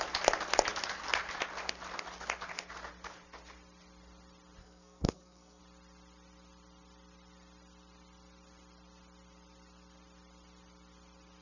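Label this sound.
applause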